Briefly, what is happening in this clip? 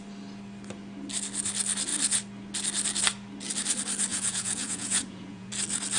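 Brass wire brush scrubbing the nipple of a Gaggia Classic steam valve, mechanical cleaning of the valve body. It comes in several bursts of quick back-and-forth strokes, with short pauses between them, over a steady low hum.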